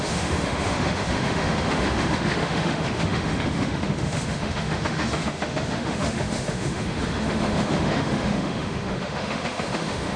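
Freight cars of a manifest train rolling past close by: a steady, loud rumble of steel wheels on the rails, with repeated clicks as the wheels pass over the rail joints.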